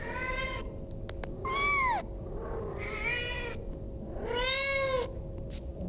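Young kitten meowing four times, about a second apart, each call rising and then falling in pitch: a kitten calling for its mother.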